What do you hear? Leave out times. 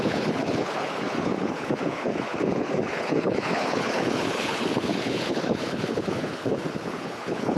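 Shallow surf washing up a sandy beach in a steady, swelling and easing rush, mixed with wind buffeting the microphone.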